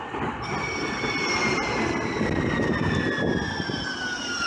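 Siemens S200 light rail vehicle passing close and slowing, its traction motor whine falling steadily in pitch over the rumble of steel wheels on the rails, with a few knocks in the middle. Near the end a higher whine cuts in.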